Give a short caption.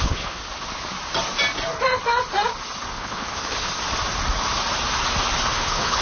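Kitchen tap running, water rushing into and over a steel double-boiler pot as it is rinsed out.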